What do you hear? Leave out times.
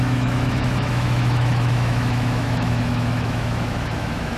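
1963 Farmall 706 tractor engine pulling a weighted sled under heavy load.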